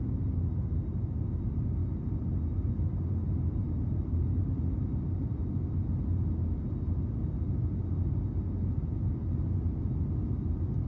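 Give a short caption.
Airbus A321neo cabin noise heard from inside the cabin: a steady, unchanging low rumble of the jet engines and airflow as the airliner climbs away after takeoff.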